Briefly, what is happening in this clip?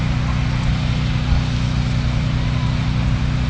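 A steady low engine hum, like a vehicle idling, holding an even pitch throughout.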